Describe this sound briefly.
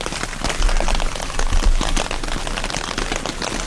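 Dry grass tinder bundle crackling and crinkling as it is squeezed, handled and blown on to nurse a smouldering char-cloth ember from a flint-and-steel spark toward flame.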